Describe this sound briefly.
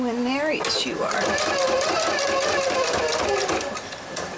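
Electric sewing machine stitching a fabric strap.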